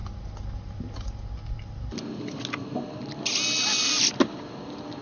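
Light clicks of small RC-car parts being handled, with a short, loud hissing rustle about three and a half seconds in.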